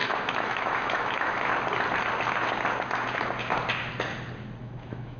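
A small audience applauding, the clapping dying away about three and a half seconds in.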